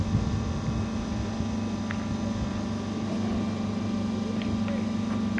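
A steady low mechanical hum, with a few faint clicks about one and a half seconds in and again near the end.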